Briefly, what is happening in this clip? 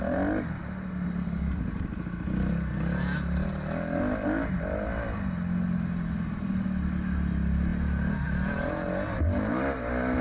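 Dirt bike engine running under way, rising and falling in pitch with the throttle in two spells.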